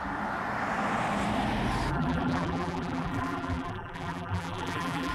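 A road vehicle passing close by: a broad rush of noise that swells to its loudest a little under two and a half seconds in, then eases off.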